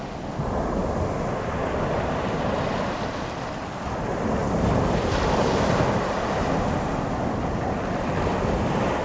albenga, seaside, surf
the surf at albenga's stony beach in the evening time
soundmap international: social ambiences/ listen to the people in & outdoor topographic field recordings
25 July